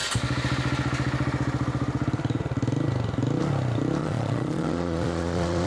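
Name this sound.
motorcycle exhaust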